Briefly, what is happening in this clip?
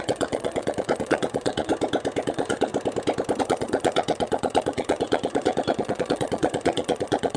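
Royal Enfield Classic 350 single-cylinder engine running at raised revs.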